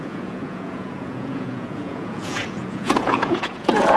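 A quiet stadium hush, then a tennis serve: the racket strikes the ball sharply about three seconds in, and a second sharp hit follows just before the end as the ball is returned.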